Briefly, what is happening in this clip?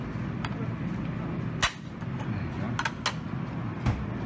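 Serving tongs and plates clacking at a buffet counter.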